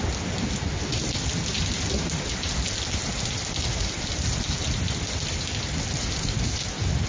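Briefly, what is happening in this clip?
Heavy rain falling steadily.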